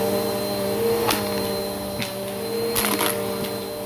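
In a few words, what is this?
vacuum cleaner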